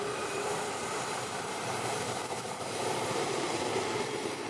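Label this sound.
train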